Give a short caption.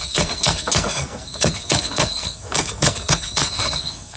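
Cleaver chopping bird's eye chillies and garlic on a wooden chopping block.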